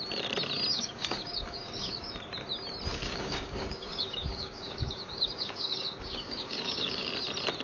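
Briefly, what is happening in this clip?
A flock of baby chicks peeping continuously, many short high cheeps overlapping into a dense chorus. A few clicks and knocks.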